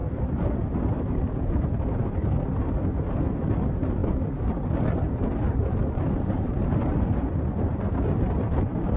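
Steady rumble of a city bus under way, heard inside the cabin: engine and road noise.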